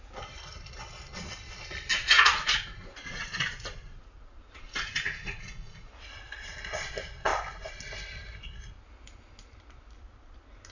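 Rustling and handling noises in three bursts as makeup items are rummaged through, followed by a few light clicks near the end.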